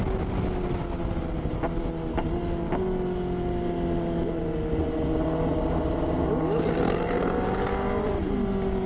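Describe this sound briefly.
Kawasaki ZX-10R inline-four engine at highway speed, heard from the rider's seat with heavy wind noise.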